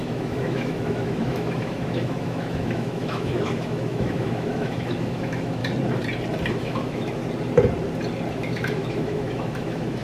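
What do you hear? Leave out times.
Silicone spatula pressing and scraping fruit pulp through a mesh strainer, with juice dripping into the jar below.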